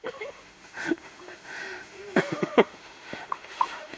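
A baby elephant snuffling, with soft breathy puffs as it lies with its trunk in loose dirt, mixed with a person's voice making short sounds without words.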